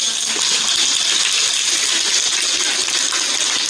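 An audience applauding: many people clapping together, loud and steady, starting just after the start.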